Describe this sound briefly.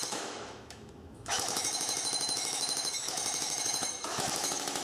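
G&G Combat Machine RK-47 airsoft electric gun, running on a 9.6 volt battery, firing full-auto in three long bursts with short pauses between them. Each burst is a fast, even rattle of the gearbox cycling.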